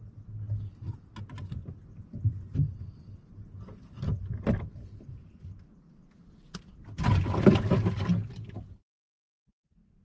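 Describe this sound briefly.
Handling noises in a small boat as a caught giant freshwater prawn is dealt with: scattered knocks and rustles.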